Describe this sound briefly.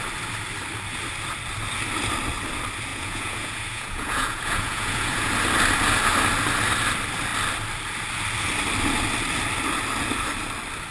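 A snowboard sliding down a groomed slope, its base and edges hissing and scraping over packed snow in swells that rise and fade as it turns, with wind on the microphone.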